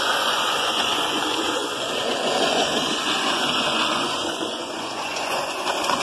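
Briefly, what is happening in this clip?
Hornby Class 47 OO gauge model locomotive running on track, its Ringfield motor and gears giving a steady whirr and its wheels rattling on the rails.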